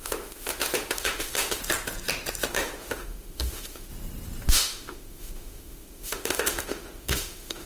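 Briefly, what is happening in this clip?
Tarot cards being shuffled and handled on a wooden table.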